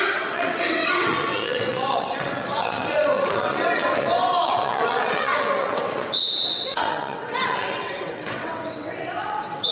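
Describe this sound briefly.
Basketball bouncing on a hardwood gym floor during play, with spectators' and players' voices and shouts running throughout in a reverberant gym.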